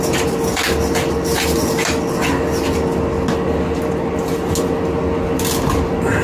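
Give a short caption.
Hand pepper mill grinding peppercorns: an irregular run of dry crackling clicks in spurts, over a steady faint hum.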